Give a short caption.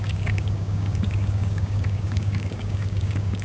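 A Ragamuffin kitten lapping water from a bowl: faint, quick little licks and drips.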